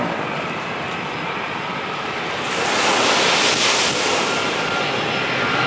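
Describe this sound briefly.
Boeing 757's twin jet engines on a low final approach, a loud roar that builds as it comes over.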